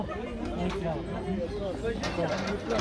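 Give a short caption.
People talking and chattering close by.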